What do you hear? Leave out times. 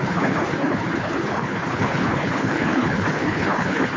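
Heidelberg 28×40 sheet-fed offset printing press running at speed, a steady, dense mechanical clatter of rollers and sheet grippers feeding and delivering sheets.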